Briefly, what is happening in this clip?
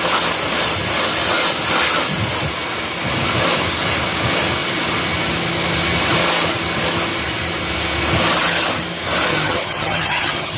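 Pressure-washer jet spraying water onto styrofoam hydroponic boards.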